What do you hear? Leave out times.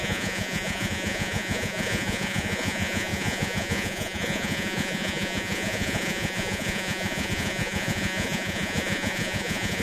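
Portable sawmill's engine idling steadily with an even, fast chug.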